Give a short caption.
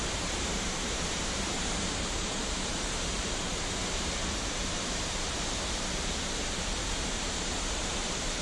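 Upper Mesa Falls, a large waterfall on the Henrys Fork, rushing in a steady, loud wash of water noise.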